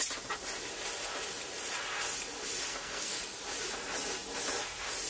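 Iwata airbrush spraying solvent-based silver base-coat paint onto a soft-plastic swimbait: a high hiss in short repeated puffs a little under a second apart as the trigger is worked.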